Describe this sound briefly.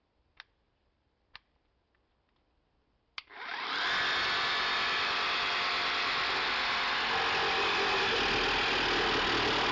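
A few faint clicks.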